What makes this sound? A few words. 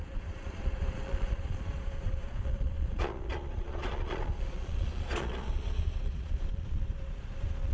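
excavator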